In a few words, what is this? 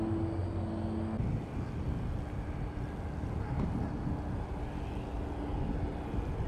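jet airliner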